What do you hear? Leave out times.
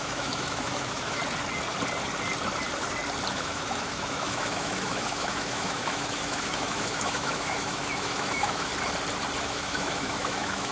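Muddy, rain-swollen floodwater flowing steadily past the bank vegetation: an even rush and trickle of moving water.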